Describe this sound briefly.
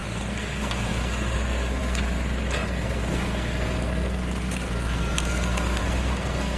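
Fendt 936 Vario tractor's diesel engine running steadily under load while pulling a Lemken Juwel 8 reversible plough through the soil. The engine note shifts a couple of times.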